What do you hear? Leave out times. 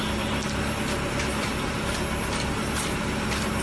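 Proton Persona's engine idling steadily: a low, even hum with a faint held tone.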